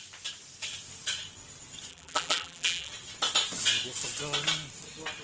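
Metal kitchen utensils clinking and clattering in a run of irregular sharp knocks.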